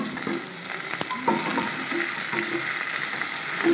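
Hot oil sizzling in a kadai as onions, green chillies, fresh curry leaves and coriander leaves fry, stirred with a spatula that scrapes and knocks lightly on the pan a few times.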